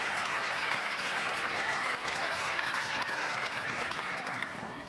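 Arena crowd applauding steadily between points, dying away near the end.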